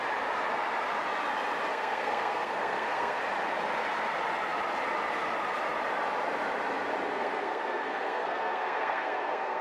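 Freight train of tank wagons passing at speed, its wheels running on the rails in a loud, steady noise that eases off near the end as the last wagons go by.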